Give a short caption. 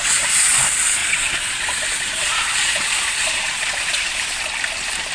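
Bamboo shoots and frog meat sizzling in a frying pan over a wood campfire: a steady hiss with fine crackles that swells and fades as the pan is worked.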